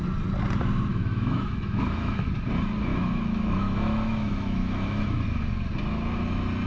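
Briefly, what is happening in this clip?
ATV V-twin engine running hard, rising and falling in revs.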